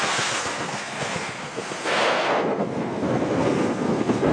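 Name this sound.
wind and water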